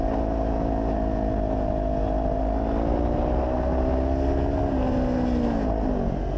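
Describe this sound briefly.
Kawasaki Ninja sport bike's engine under way, its note rising and falling with the throttle.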